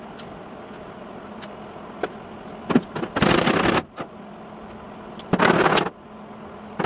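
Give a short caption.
MIG welder tacking sheet steel on a rusted truck fender.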